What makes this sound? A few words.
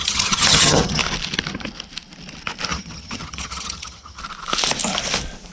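debris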